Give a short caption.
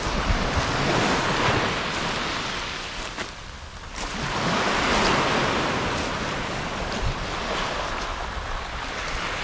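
Small sea waves washing up onto a pebble beach.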